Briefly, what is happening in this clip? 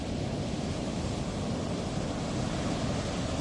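Steady rushing noise of ocean surf and wind, slowly swelling and easing.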